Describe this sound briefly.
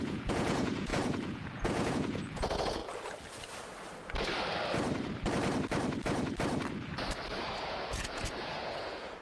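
Automatic rifle fire in a firefight.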